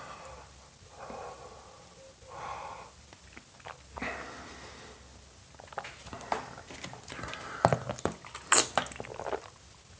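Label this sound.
breathing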